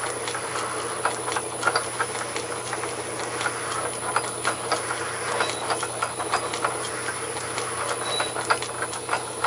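South Bend metal lathe running while a hand-held tapered lap works in the headstock spindle's Morse taper 3 bore with silicon carbide grit and oil. There is a steady machine hum with irregular gritty ticks and scratches as the lap grinds in the taper.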